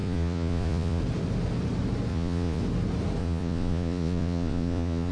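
Passenger boat under way: its engine runs with a steady low drone under a loud, even hiss of wind and water.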